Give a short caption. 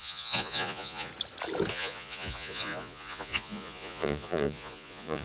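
Rain pattering on the water and the kayak, with metallic clicks and clinks from fishing pliers and a lip-grip tool being handled.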